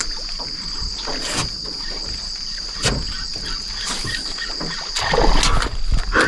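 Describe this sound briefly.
Insects droning steadily at a high pitch, with scattered clicks and knocks from the fishing tackle and the aluminium boat.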